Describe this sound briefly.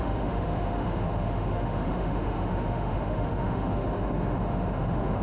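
Steady low drone of ships' engines running, with a broad rush of noise over it.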